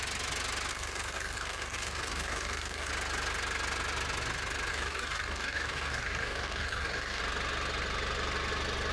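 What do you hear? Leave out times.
Toyota Land Cruiser diesel engine idling steadily, its recently replaced motor running throughout.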